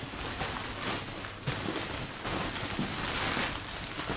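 Thin grey plastic postal bag crinkling and rustling as it is handled and pulled open by hand, with irregular crackles.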